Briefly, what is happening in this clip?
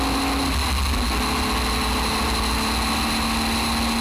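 Aston Martin DBR1 tribute race car's engine running hard at speed, heard on board.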